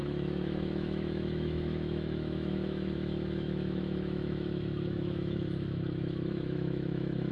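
Motorcycle engine running at a steady speed while riding, an even hum with no revving.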